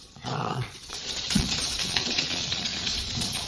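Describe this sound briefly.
Small pet dogs barking.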